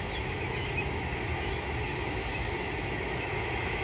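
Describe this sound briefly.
Evening insect chorus, mainly crickets, a steady high-pitched trilling with a few short chirps, over a low, even rumble of background noise.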